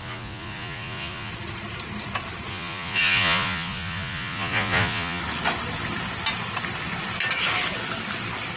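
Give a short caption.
Pork and greens sizzling in a wok while a metal spatula scrapes and clanks against the pan at irregular intervals.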